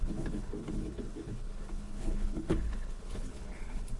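Scattered small clicks and knocks of needle-nose pliers working the plastic retaining tabs of an RV roof vent fan cover, over a steady low hum.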